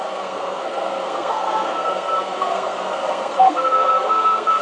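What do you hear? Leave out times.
Xiegu G90 HF transceiver receiving in CW mode on the 40-metre band: band hiss with faint Morse code tones at changing pitches as the dial is tuned.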